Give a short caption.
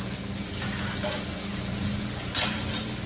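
Hot oil bubbling gently in a steel kadhai as batter-fried baby corn pieces are lifted out with a metal slotted spoon, over a steady low hum.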